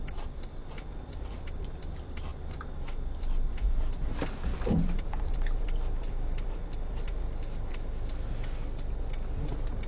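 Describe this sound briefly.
Inside a stationary car: a low, steady rumble from the vehicle, with faint irregular clicks and handling noises.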